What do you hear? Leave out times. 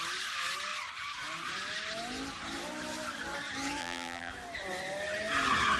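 Cars doing burnouts and donuts.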